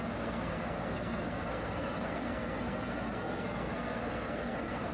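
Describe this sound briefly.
Steady running noise heard inside a Mercedes-Benz O-500RSDD double-decker coach cruising at highway speed: engine and tyre drone carried through the cabin.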